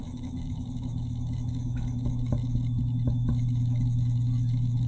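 Steady low hum of room noise, with a few faint clicks between about two and three and a half seconds in.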